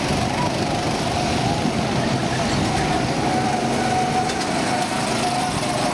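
Several small go-kart engines running as the karts circle the track, a steady buzz with a whine that wavers up and down in pitch.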